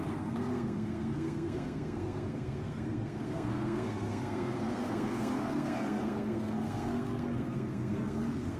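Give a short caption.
Several pro stock race car engines running hard together, their pitch rising and falling as the cars accelerate and lift off around the dirt track. The engine noise is loud and continuous.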